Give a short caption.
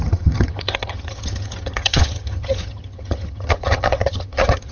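A cardboard delivery box being cut and torn open, with its plastic wrapping crinkling: irregular rips, crackles and a few sharp snaps.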